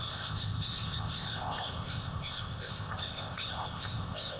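Many short chirping and squeaking animal calls, some high and some lower, with a few sharp clicks over a steady low rumble.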